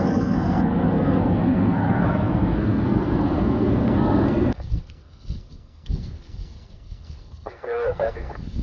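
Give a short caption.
Lockheed U-2 spy plane's jet engine passing low overhead.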